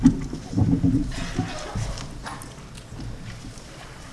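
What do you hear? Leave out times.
A run of low knocks and thumps from objects being handled near the stage microphones.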